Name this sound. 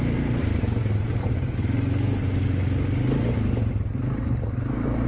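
vehicle engine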